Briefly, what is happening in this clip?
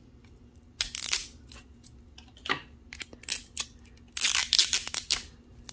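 Paper wrapping of an LOL Surprise ball tearing and crinkling as its zipper tear strip is pulled and the layer peeled away, in several short bursts.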